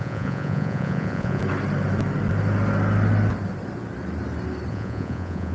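Low, steady engine hum, louder for the first three and a half seconds, then dropping off suddenly and running on more quietly.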